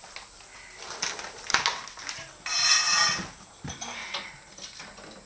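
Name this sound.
voices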